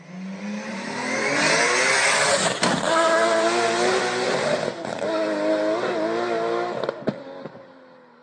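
Car engine revving up, then held at high revs with small blips, before fading away near the end; a few sharp clicks cut through it, the loudest about seven seconds in.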